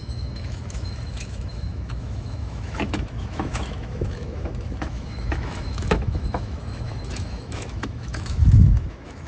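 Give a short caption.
Scattered light clicks, taps and small rattles of plastic electric-fan mounting hardware, foam pads and push-through ties, being fitted by hand against a radiator core, over a steady low rumble.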